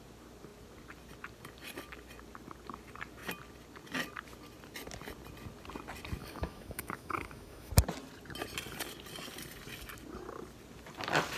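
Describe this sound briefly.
Cat chewing moist cat food from a stainless steel bowl, irregular small clicks and crunches of biting and of the bowl.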